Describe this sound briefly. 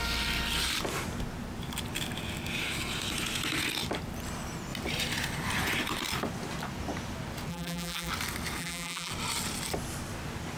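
Fillet knife slicing a pompano fillet off the backbone, with scattered crackling clicks and scrapes as the blade cuts through skin and flesh and rasps over the bones and the cutting board.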